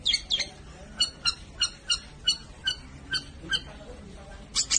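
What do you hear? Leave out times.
Long-tailed shrike (cendet) calling in fast, dense, high-pitched chatter.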